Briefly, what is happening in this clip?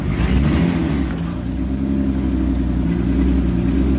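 Honda Accord 3.0-litre V6 running, its engine note rising and falling back several times as it is revved. The engine has a known misfire.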